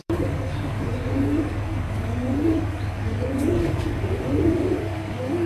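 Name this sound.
pigeon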